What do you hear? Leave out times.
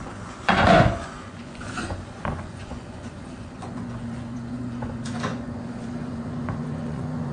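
A silicone spatula stirring raw shrimp in a ceramic dish, with scattered knocks and scrapes of the spatula against the dish.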